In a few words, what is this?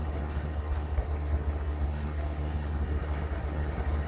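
diesel locomotive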